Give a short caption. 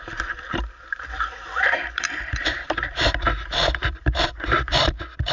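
Close handling noise on a GoPro: a jacket rubs and knocks against the camera while someone works right beside it, making a stream of irregular rustles, scrapes and knocks over a low wind-like rumble.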